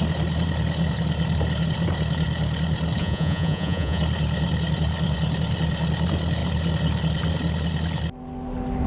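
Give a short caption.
Mercury Racing 450R supercharged V8 outboard running steadily at low speed, with a steady whine over its low drone.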